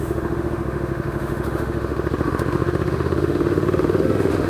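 Ducati Diavel's L-twin engine running at low revs as the motorcycle rides through a turn and on up the street. The exhaust pulses are steady and grow gradually louder as it picks up speed.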